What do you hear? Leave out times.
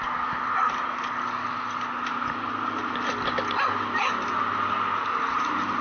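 A small dog barking several short times.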